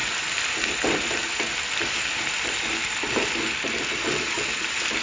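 Onion, ginger-garlic paste and tomato frying in oil in a nonstick pan, sizzling steadily, while a wooden spatula stirs and scrapes the pan in repeated strokes. The sound cuts off abruptly near the end and comes back much quieter.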